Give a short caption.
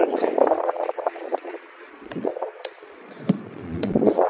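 Soccer balls being kicked on artificial turf during a passing and dribbling drill.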